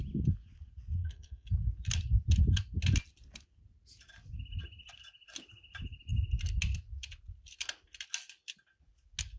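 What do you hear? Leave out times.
Hand pruning shears snipping grapevine canes: a string of sharp, irregular clicks. Low rumbling bursts of wind on the microphone run under them.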